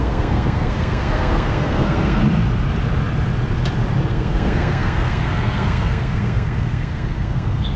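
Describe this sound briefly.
Street traffic: a steady rumble of passing vehicle engines, with a couple of brief clicks.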